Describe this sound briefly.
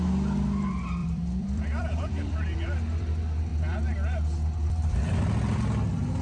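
Chevrolet Gen V L83 5.3-litre V8 in a 1972 Mazda RX-2 idling steadily, heard from inside the cabin.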